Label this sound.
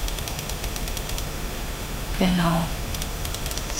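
computer mouse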